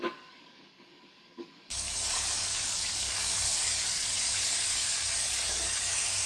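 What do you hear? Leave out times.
Fish pieces frying in hot oil in a kadai.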